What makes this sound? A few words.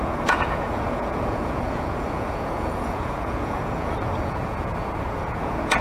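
softball bat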